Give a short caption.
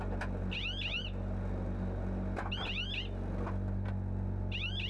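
Rally car engine idling steadily, heard from inside the cabin.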